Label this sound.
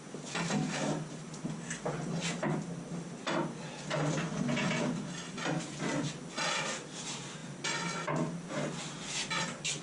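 metal clanking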